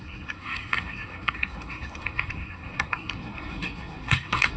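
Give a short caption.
NovelKey Cream linear mechanical keyboard switches, mounted in a bare plate without keycaps, pressed and released by a fingertip.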